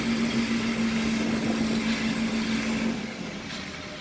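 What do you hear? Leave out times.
Crane truck's engine running under load.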